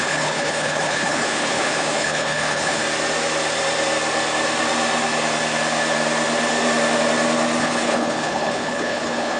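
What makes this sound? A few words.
motorcycle engine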